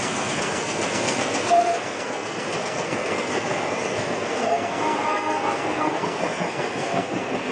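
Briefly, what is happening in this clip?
Express passenger coaches running through a station at speed: a steady rumble of wheels on rails with a fast clickety-clack over the rail joints.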